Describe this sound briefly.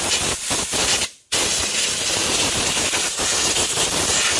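Compressed-air blow gun hissing steadily as it blasts loose dirt off a mower engine's carburetor.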